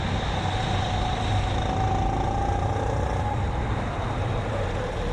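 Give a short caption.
Go-kart engine running hard at rising and falling revs, heard from a camera mounted on the kart.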